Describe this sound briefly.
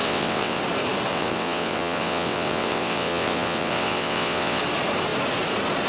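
Steady machinery noise of a poultry evisceration line: automatic evisceration machines and the overhead shackle conveyor running, an even rumble and hiss with no distinct knocks or rhythm.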